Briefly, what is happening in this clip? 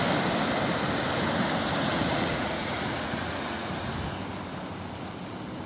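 Ocean surf washing up a sandy beach around rocks, a steady rush of water.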